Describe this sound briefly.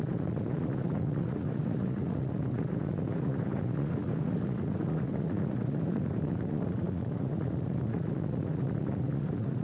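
A steady low rumble that holds an even level throughout, with no separate blasts, breaks or changes in pitch.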